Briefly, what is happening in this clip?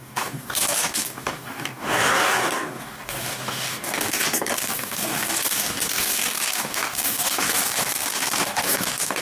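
A brown paper bag crinkling as it is handled and tipped, and popcorn pouring and rattling into a hard plastic bucket in a dense run of light clatter.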